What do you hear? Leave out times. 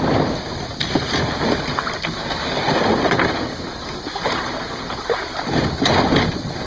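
Kayak being paddled through a shallow channel: irregular paddle splashes and water swishes, with a few sharp knocks.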